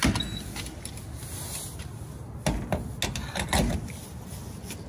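Gas-pump fuel nozzle being handled: a sharp clunk about a quarter second in as it comes off the pump, then a quick run of knocks and clicks about three seconds in as it is fitted into the truck's filler neck, over a low steady rumble.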